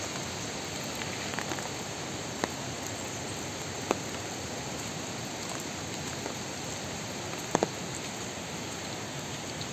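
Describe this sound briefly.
Steady hiss of rain falling on forest foliage and a wet road.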